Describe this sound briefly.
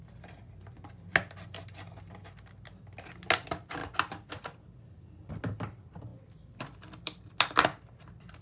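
Irregular clicks and crackles of an action-figure cardboard box and its plastic tray being handled and opened, coming in clusters with short quiet gaps.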